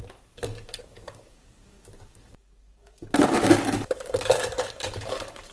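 Chunks of sculpting clay handled into a plastic measuring jug on a scale, with faint knocks, then, after a brief gap about two and a half seconds in, a louder clatter and rustle of many clay pieces tipped into the jug.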